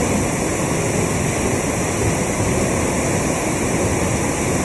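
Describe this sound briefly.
A large waterfall in full flow, pouring over a high rock ledge: a constant, even rush of falling water with no breaks.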